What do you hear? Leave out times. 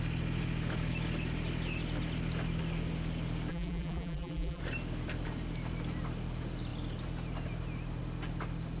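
Small diesel locomotive of a miniature railway pulling away and running past with a short goods train.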